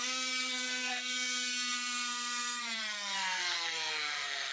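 3D-printed Tesla turbine running flat out on compressed air at 8 bar: a loud rush of air with a high, steady whine. About three seconds in the hiss thins and the whine starts to fall in pitch as the turbine slows.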